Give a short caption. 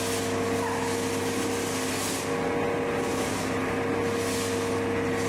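Steady machine drone of hydraulic chassis-straightening equipment running while the sagging rear of a truck chassis is pushed up into alignment: a constant low hum with a hiss over it.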